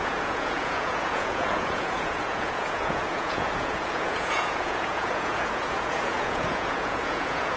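Steady outdoor city street background noise, an even hiss with a faint click about four and a half seconds in.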